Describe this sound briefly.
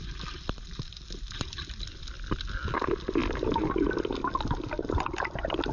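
Water moving past an underwater camera on a diving spearfisher: a muffled low rumble and gurgling with scattered knocks.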